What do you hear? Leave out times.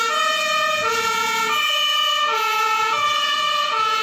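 Fire truck's two-tone siren sounding without a break, switching back and forth between a lower and a higher pitch in a steady rhythm.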